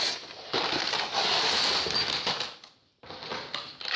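Cardboard drone box being pulled open, with its packaging rustling and scraping in loud noisy bursts and scattered clicks. The sound breaks off briefly about three seconds in, then comes back in shorter bursts.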